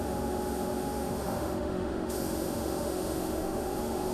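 Compressed-air paint spray gun hissing steadily as a second coat of black paint goes onto a motorcycle rear panel, over a steady hum.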